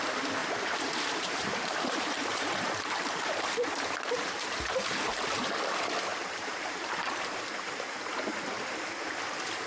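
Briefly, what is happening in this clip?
Water running steadily, with a few louder bouts of splashing.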